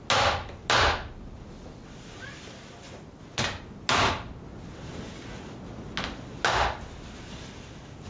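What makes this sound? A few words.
wooden door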